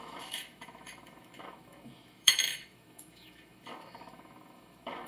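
Small clinks of jelly beans and plates on a glass tabletop as beans are picked over by hand, with one sharp clink about two and a half seconds in.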